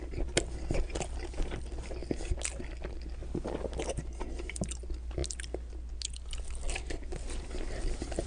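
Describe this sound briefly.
Close-miked chewing of pizza, with the crust crunching in many short crackles throughout as a bite is chewed.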